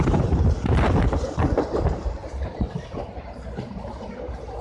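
Passenger train coach running on the rails, heard from inside: a heavy rumble with clattering knocks that eases to a quieter, steady rumble about halfway through.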